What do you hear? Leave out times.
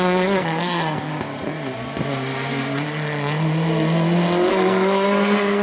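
Rally car engines revving hard as the cars drive through bends one after another, the pitch climbing through the gears and dropping sharply on lifts and downshifts.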